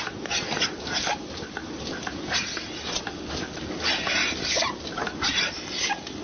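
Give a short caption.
Milking-parlour machinery: the milking cluster's teat cups hiss as they draw air and its metal fittings clank irregularly while the unit is put on a cow. This runs over a steady low rumble.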